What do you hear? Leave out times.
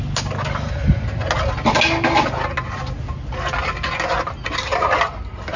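Metal spoon knocking and scraping in an aluminium pot as food is stirred over a wood fire, with a few sharp clicks.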